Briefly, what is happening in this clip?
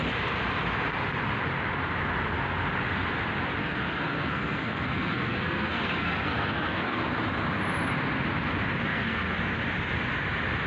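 Steady road traffic noise, a hiss of passing cars.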